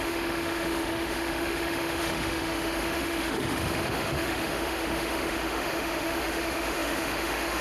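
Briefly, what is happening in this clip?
An engine idling steadily with a constant hum.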